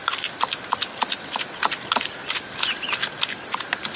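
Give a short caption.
Wooden pestle pounding fish paste in a mortar.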